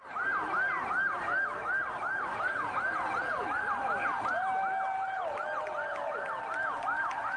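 Several police car sirens in fast yelp mode at once, each rising and falling about three times a second and overlapping out of step. They start about a third of half a second in and settle into steadier tones near the end.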